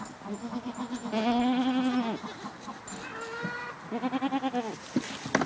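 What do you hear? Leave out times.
Sheep bleating: several quavering bleats.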